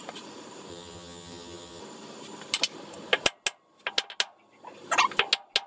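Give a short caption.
Hammer blows on the steel rear wheel of a Ford 2N tractor, partly through a wooden block held against the wheel disc to knock the wheel loose: irregular clusters of sharp knocks with a short ring.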